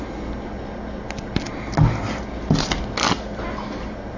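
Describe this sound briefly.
Trading cards being handled and flipped through, with light rustling and scattered clicks.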